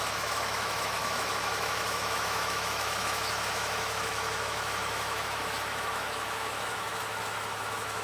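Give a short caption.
Diesel farm tractor engine running steadily as it pulls a tillage implement through a field of cotton plants.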